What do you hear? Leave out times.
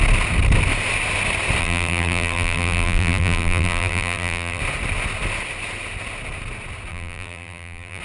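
2004 Pontiac GTO's LS1 V8 running hard through an autocross course, with wind noise on the outside-mounted microphone.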